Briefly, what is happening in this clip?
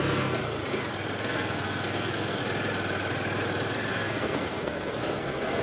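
Small motorcycle engine running while riding up and down hills.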